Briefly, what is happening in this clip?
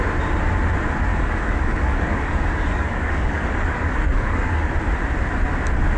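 Wind buffeting an outdoor microphone above the open sea: a constant rushing noise with a heavy, fluttering low rumble.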